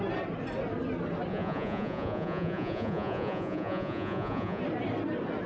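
Steady babble of many diners' voices talking at once in a busy restaurant dining room, with no single voice standing out.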